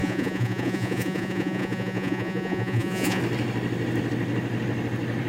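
Steady low mechanical hum of indoor background noise, with a single faint click about two and a half seconds in.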